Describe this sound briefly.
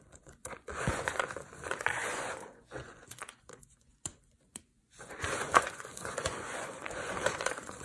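A hand pressing into and stirring a pile of dry crushed bar-soap chunks and shavings, the pieces crunching under the fingers.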